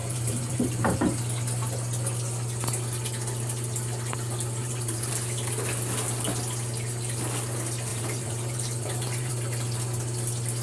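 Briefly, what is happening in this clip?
Homemade canister filter running: water from its return hose splashes and trickles into the terrarium pool over the steady low hum of the filter pump.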